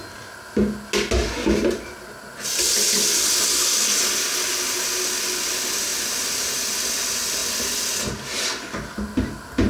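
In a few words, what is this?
water tap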